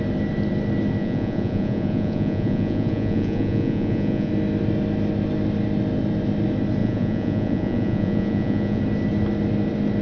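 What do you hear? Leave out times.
Boeing 767-300ER's turbofan engines in the climb after takeoff, heard from a window seat inside the cabin: a loud, steady drone with a strong low hum and a thin, high, even whine above it.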